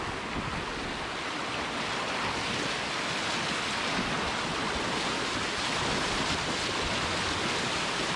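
Whitewater rapids of a river in high flow rushing steadily around the kayaks, a dense even wash of water noise that swells slightly toward the end.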